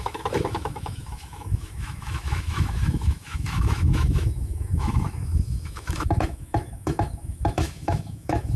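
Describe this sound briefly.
A low rumble.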